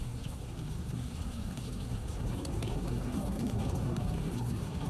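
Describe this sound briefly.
Small rock waterfall trickling steadily into a backyard goldfish pond.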